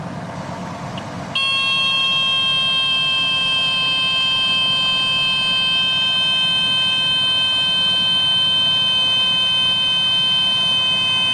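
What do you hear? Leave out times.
Cessna 170A stall warning horn sounding a steady high-pitched tone over the engine and cabin noise.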